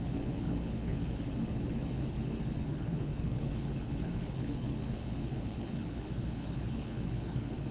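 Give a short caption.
Turboprop airliner's engines and propellers droning steadily, heard from inside the passenger cabin as the plane taxis after landing.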